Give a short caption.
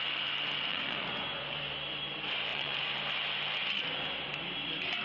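Corn-filling machine running steadily: a loud continuous whir and hiss over a low motor hum.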